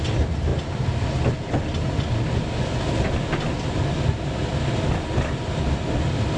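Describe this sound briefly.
Tram running along the line, heard from inside the passenger car: a steady low rumble with a steady tone over it and scattered knocks of the wheels over the track.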